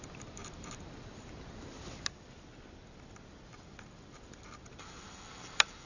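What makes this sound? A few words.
handling noise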